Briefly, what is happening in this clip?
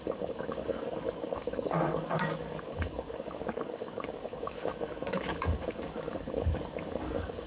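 Meat-and-potato curry bubbling in an electric cooker pot: a steady simmering crackle.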